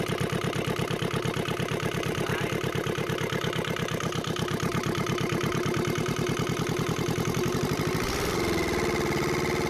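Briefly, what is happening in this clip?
Kubota two-cylinder mini diesel engine, 66 mm bore, running steadily on a test run.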